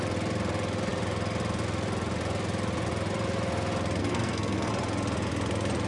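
Small electric motor and plastic gearbox of a toy bulldozer running steadily with a buzzing whir and fine gear rattle as it pushes a pile of dirt.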